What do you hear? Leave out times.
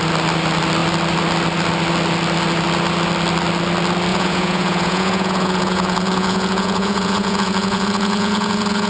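Electric motors and propellers of an RC aircraft running in flight, heard from its onboard camera.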